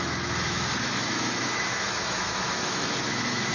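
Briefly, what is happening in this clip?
Bona 250 belt-drive floor sander sanding a timber floor, with a Bona DCS70 dust extractor drawing the dust through its hose: a steady, loud mix of motor and suction noise with a thin high whine.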